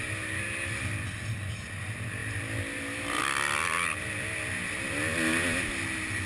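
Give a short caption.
Motocross bike engine revving up and falling back again and again as the rider accelerates and shifts gears around the track.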